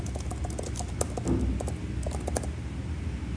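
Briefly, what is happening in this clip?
Typing on an iPad keyboard.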